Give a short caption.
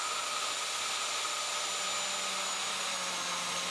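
Biscuit jointer's electric motor whining steadily at full speed.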